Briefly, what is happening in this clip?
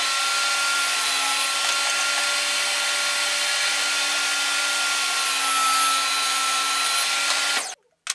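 Makita benchtop table saw running in three separate stretches, each starting as the motor spins up to a steady whine, while thin wooden panels are ripped to width against the fence.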